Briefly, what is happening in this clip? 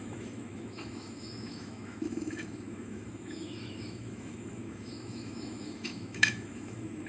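A plastic protractor being shifted and pressed onto paper: a few faint clicks and taps.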